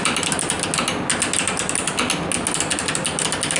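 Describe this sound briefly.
Continuous typing on a 60% mechanical keyboard with Kailh Box Jade clicky switches on a brass plate in an acrylic case, with PBT keycaps.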